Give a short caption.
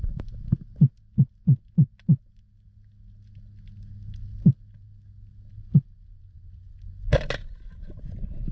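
Underwater sound with a low steady hum.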